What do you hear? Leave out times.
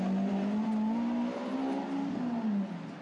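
Lamborghini Aventador's V12 engine revved repeatedly in sharp blips, the pitch rising quickly and dropping back each time, settling to a steady idle between revs.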